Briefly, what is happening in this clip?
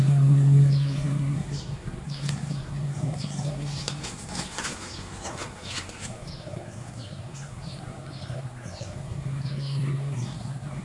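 Small birds chirping over and over in short falling notes.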